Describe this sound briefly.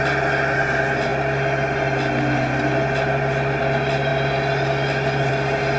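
Siloking self-propelled feed mixer wagon running, heard from inside its cab: a steady machine drone with a strong low hum.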